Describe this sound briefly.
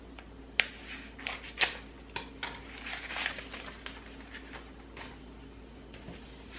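Hands handling and unrolling a rolled cotton tea towel on a countertop.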